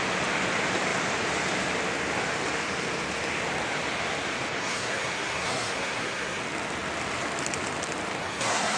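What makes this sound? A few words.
rain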